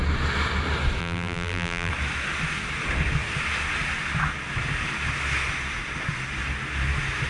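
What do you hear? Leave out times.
Motorboat under way at speed: wind buffeting the microphone in uneven gusts over the steady hiss of the wake churning beside the hull.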